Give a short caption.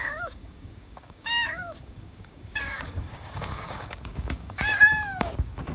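Black kitten meowing over and over, about ten cries, each one falling in pitch, with a few short hisses between them: the distress calls of a kitten frightened of people.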